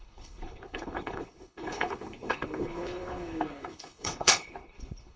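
A young heifer mooing once, one long call, among scattered knocks and clatter of cattle coming off a wooden livestock trailer. A single sharp bang, the loudest sound, comes about four seconds in.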